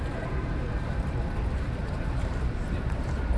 New York, Washington Square, dogs reserved place.
Manhattan, NY, USA, 8 September 2010, ~11:00